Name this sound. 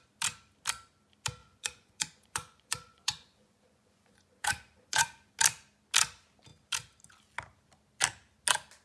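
slime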